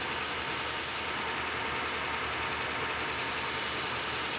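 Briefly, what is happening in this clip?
Belt grinder running steadily with a knife workpiece held against its abrasive belt.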